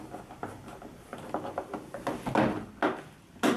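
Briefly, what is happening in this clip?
Hand screwdriver turning screws into a Samsung LCD TV's plastic back cover.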